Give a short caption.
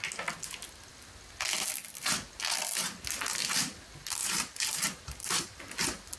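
Sticky glitter slime being pressed by hand onto a wire cooling rack, giving a run of short crackles and squelches as it squeezes into the grid.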